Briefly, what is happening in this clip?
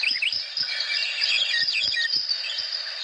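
Tropical rainforest animal chorus.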